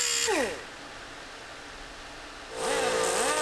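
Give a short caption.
Handheld electric power tool, drill-type, run in trigger bursts with its whine rising and falling in pitch as the speed changes.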